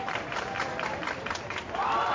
De Weteringschans, Amsterdam, Nederland - Spanish soccer fans (WC2010)
Spanish soccer fans watching the game (in café’s around the square) between Spain and Paraguay in the 2010 World Cup. This recording was made around the 58th minute were there several penalties in a row.
Zoom H2 internal mics.
Amsterdam, Netherlands, 3 July, 19:27